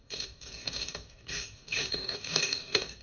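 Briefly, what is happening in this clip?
Paint brush handles clinking against each other and against a glass jar as a hand sorts through the jar and pulls a brush out.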